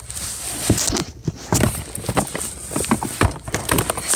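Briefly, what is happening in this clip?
Handling noise: irregular knocks, taps and rustles close to the microphone as the phone is moved about.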